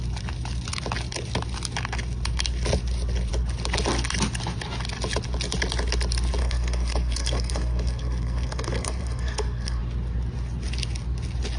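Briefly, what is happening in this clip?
Dwarf hamster gnawing and rummaging in wood-shaving bedding: a dense, uneven run of small clicks, scratches and crinkles, over a steady low hum.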